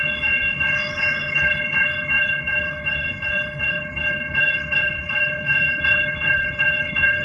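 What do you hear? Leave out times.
Railroad grade-crossing warning bell dinging steadily and evenly over a low rumble, as the crossing is activated for an approaching train.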